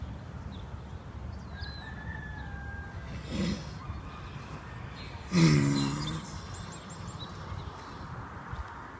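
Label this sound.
horse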